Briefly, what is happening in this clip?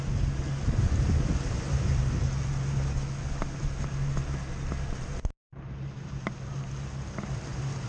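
300-horsepower outboard motor running at speed with a steady low hum, mixed with wind buffeting the microphone and the rush of the churning wake.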